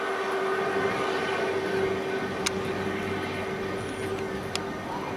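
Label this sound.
jet engine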